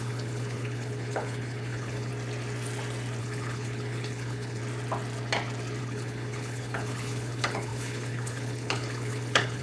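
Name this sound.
microwave oven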